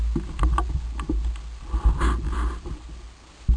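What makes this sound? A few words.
motorcycle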